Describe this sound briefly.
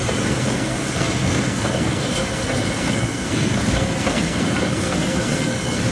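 A long freight train's wagons and container flat cars rolling past close by. The wheels rumble steadily and clack now and then over the rail joints.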